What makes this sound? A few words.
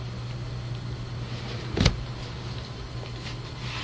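electrical hum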